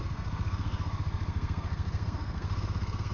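Motorcycle engine running at low speed, with a steady rapid exhaust beat, as the bike is ridden slowly up a dirt track.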